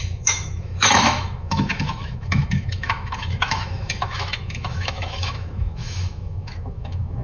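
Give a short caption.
A fork and dishes clinking against a mixing bowl.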